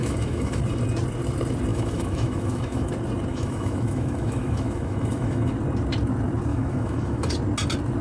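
Fish soup running through a strainer into a stockpot of boiling water, a steady low bubbling and trickling of liquid, with a few light clicks of the ladle against the strainer near the end.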